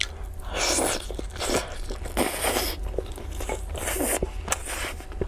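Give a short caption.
Close-miked eating sounds: chewing and biting into pork knuckle, with crunching and the tearing of meat by a gloved hand. There are dense small clicks throughout.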